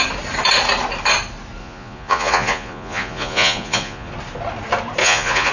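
Plates and cutlery clinking and knocking together in an irregular run as dishes are gathered and handled for washing.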